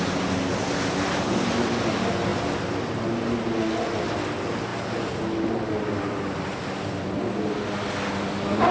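Several jet ski engines running hard at racing speed, their overlapping tones shifting in pitch over a wash of water and wind noise. About eight and a half seconds in, a louder engine swells up and falls away as it passes.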